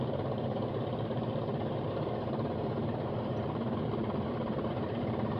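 A steady, low engine hum running evenly, with no change in pitch or speed.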